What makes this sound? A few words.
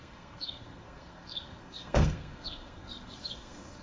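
bird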